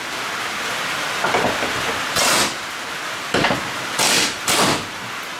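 Short hissing bursts from a pneumatic air tool, four in quick succession about a second apart, after a few light clicks.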